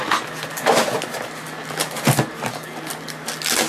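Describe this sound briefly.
Trading-card boxes and foil packs being handled: irregular taps and knocks of cardboard with short crinkles of foil wrappers, over a steady low hum.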